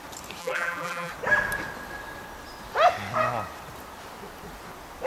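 Four-month-old Belgian Malinois puppy yipping and whining: a few short high yips about half a second in, one drawn out into a long steady whine, a sharper rising-and-falling yelp a little past the middle, and another yip near the end.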